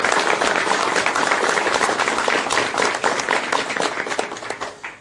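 Crowd applauding, a dense run of hand claps that dies away about five seconds in.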